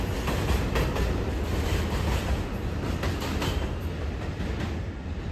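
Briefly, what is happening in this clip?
R160 subway train pulling out of the station and running past on the elevated track, its wheels clacking over rail joints.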